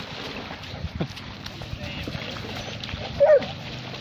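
A dog gives one short, loud bark near the end, over a steady background wash of lake water at the shore.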